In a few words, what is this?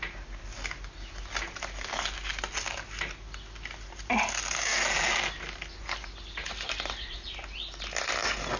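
rustling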